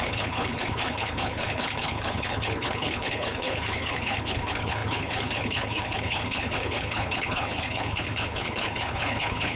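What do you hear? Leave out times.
A tractor's diesel engine running steadily with a rapid, even pulse, driving the well's pump through a pipe from the well.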